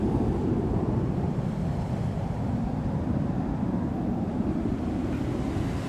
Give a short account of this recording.
Sound of the waves, At the seaside, Standing on the embankment, Traffic Sound, Zoom H6 XY +Rode NT4